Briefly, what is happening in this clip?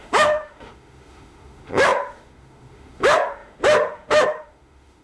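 Chihuahua barking: a quick run of four or five barks.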